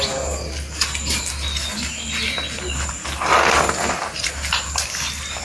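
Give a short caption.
Rottweiler puppies suckling at their mother, with faint scattered smacking and clicking sounds.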